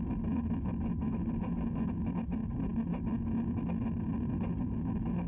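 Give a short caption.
LMS Black 5 steam locomotive No 45407 on the move, heard from its front buffer beam: a loud, steady, unbroken running rumble of the train on the rails.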